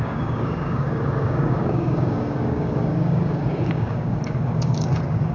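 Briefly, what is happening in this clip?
A steady low hum.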